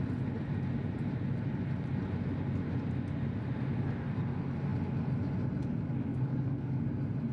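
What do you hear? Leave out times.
Cabin noise inside an E7 series Shinkansen train running at speed.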